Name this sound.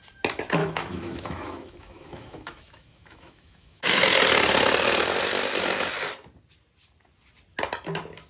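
reciprocating saw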